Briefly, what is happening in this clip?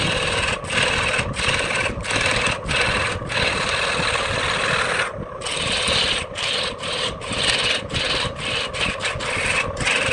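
Turning gouge cutting into a log blank spinning on a wood lathe.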